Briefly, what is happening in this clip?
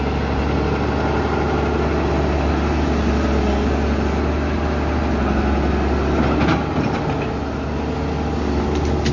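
Doosan wheeled excavator's diesel engine running steadily while the bucket digs into the soil.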